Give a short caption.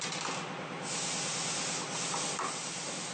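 Small metal-on-metal clicks and taps from a Torx driver and screwdriver working screws out of the aluminium bar on a Braillo embosser's magnet rack, a dozen or so scattered through, over a steady low hum.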